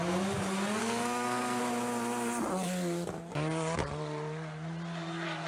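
Ford Sierra Cosworth rally car's turbocharged four-cylinder engine driven hard, its pitch climbing through a gear and then dropping back at a shift, heard over several edited passes. A few sharp cracks come near the end.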